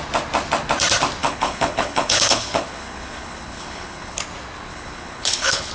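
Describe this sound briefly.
Airsoft rifle fire.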